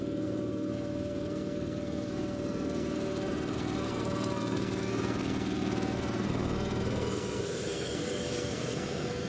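Small engine of a ride-on scale-model locomotive running steadily as it passes close by, fading out about seven and a half seconds in.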